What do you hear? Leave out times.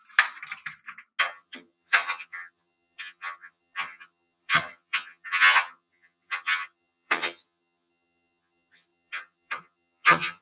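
Screwdriver working the screws out of a CRT monitor's sheet-metal shield, with irregular metal clicks, scrapes and clanks as the metal case is handled.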